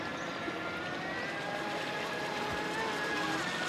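Radio-controlled scale model boat running at speed: a steady high motor whine over a hiss, its pitch wavering slightly, with a lower tone joining about two seconds in.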